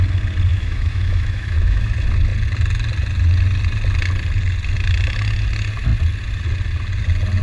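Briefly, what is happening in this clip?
Land Rover Discovery 2 driving slowly along a rutted dirt trail, its engine and drivetrain giving a steady low rumble.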